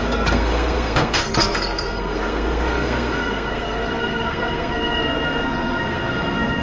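A hydraulic crane grapple crushing into a car's roof, with sharp cracks of breaking glass and crumpling metal about a second in, then the car hoisted over a steady low mechanical rumble.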